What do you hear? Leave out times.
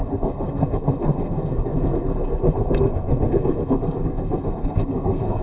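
JR West 521 series electric train running on the rails, heard from inside the front of the train: a steady low rumble with scattered clicks and knocks.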